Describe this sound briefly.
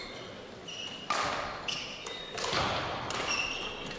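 Badminton rally.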